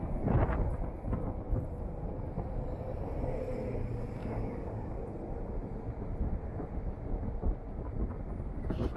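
Wind buffeting an outdoor handheld microphone: a steady, rough low rumble.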